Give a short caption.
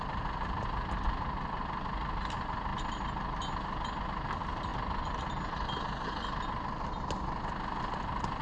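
Forestry tractor engine running steadily.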